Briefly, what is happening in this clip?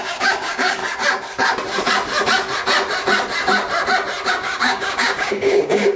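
Small crosscut backsaw sawing through a white oak blank in quick, even back-and-forth strokes, cutting out the waste around a plane tote.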